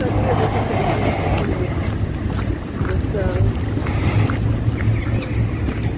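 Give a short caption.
Wind rumbling on a handheld camera's microphone while walking outdoors, a steady low buffeting, with faint short calls or voices in the background now and then.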